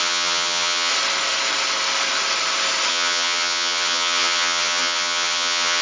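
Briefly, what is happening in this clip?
Angle grinder with a cutting disc cutting metal.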